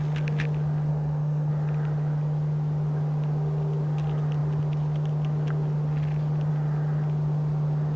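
A steady low hum throughout, with a few faint sharp clicks and snaps about half a second in and a scatter more around the middle.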